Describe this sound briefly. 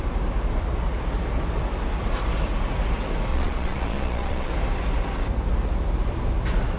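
A car driving on city streets: steady engine rumble and tyre-on-road noise.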